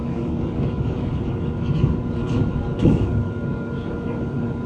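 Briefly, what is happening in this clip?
Ferry engines running with a steady low rumble and a constant hum, with a few knocks.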